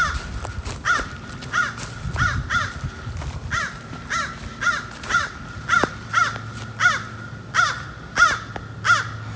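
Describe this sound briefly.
Crows cawing.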